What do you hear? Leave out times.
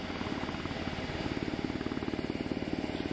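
UH-60J Black Hawk helicopter flying past, its twin turboshaft engines and four-blade main rotor making a steady, loud chopping roar.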